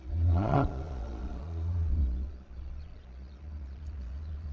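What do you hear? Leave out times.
Kia Stinger GT's 3.3-litre twin-turbo V6 with a Bastuck aftermarket exhaust, revved while standing.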